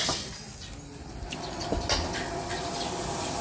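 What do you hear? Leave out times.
Metal spatula and ladle clanging and scraping against a hot wok in quick strokes.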